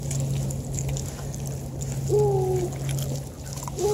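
Black-and-tan beagle-cross puppies feeding on raw meat, one whining once for about half a second a little over two seconds in and giving a brief second whine near the end, over faint wet chewing clicks. A low steady drone underlies it and stops about three and a half seconds in.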